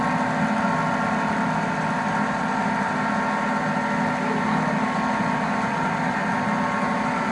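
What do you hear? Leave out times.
Automatic wood bead-making lathe running, its motor and spinning spindle giving a steady hum of several even tones as the cutter turns beads from a wooden dowel.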